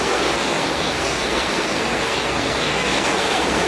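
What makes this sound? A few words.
outdoor ambience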